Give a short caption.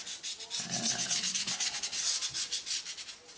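Sanding sponge rubbed quickly back and forth along the glued seam of a small plastic model torpedo to clear off excess glue.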